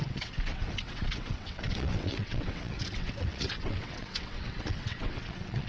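Wind buffeting the microphone in an uneven low rumble, with scattered faint clicks and ticks through it.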